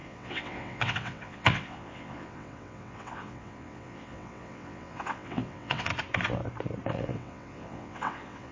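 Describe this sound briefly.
Computer keyboard keystrokes and mouse clicks: scattered single clicks and short quick runs of typing as numbers are entered on the numeric keypad.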